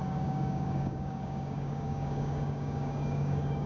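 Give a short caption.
VDL SB200 single-deck bus's diesel engine and drivetrain running steadily at road speed under hard driving, heard from inside the passenger saloon, with a steady high whine over the low engine note and road noise.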